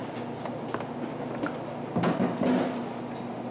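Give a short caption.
A few sharp knocks and clicks, scattered and irregular, over a steady background hum.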